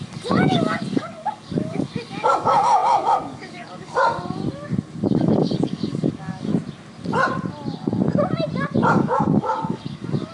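Several young puppies making small barks and whines, mixed with children's excited voices.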